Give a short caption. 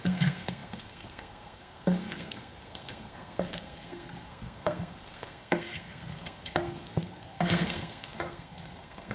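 A silicone spatula scraping baked eggplant chunks out of a pan into a bowl: faint, irregular scrapes and soft knocks, about a dozen, as the pieces slide and drop.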